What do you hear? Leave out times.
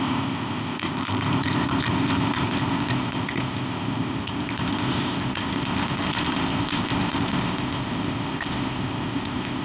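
Typing on a computer keyboard: bursts of quick key clicks with short pauses between them.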